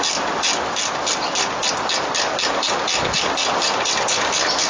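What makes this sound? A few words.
ratchet wrench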